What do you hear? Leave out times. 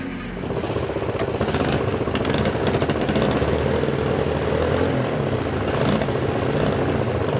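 Motor vehicle engines running with indistinct voices.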